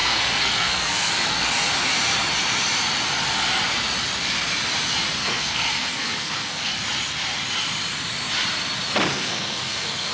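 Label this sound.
hiss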